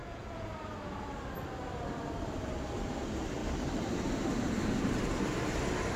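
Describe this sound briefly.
Train sounds.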